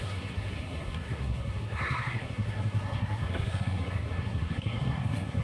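A bird calling with a harsh caw about one and a half seconds in and another short call near the end, over a steady low rumble.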